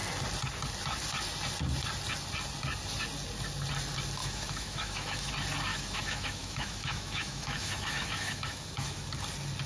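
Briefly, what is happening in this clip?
Seafood fried rice sizzling and crackling in a hot stone bowl as it is stirred with a spoon.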